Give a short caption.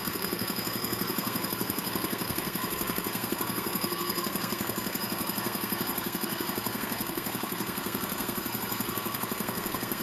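Champion VR5-8 80-gallon shop air compressor running under load: its 5 HP electric motor drives the cast-iron reciprocating pump as it fills the tank, a steady, loud machine sound with an even, fast pulse from the pump strokes.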